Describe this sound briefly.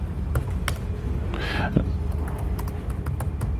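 Typing on a laptop keyboard: irregular light key clicks, over a steady low hum.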